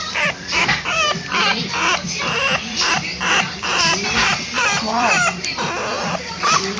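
A litter of young bulldog puppies whining and squealing: many short, high cries that rise and fall in pitch, overlapping one another.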